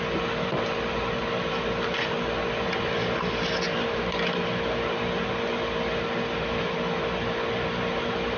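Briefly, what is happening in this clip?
Cardboard packaging being handled.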